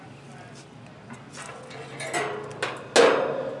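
Handling noise from a plastic clamp meter being picked up: scattered clicks and knocks, then a louder scrape about three seconds in.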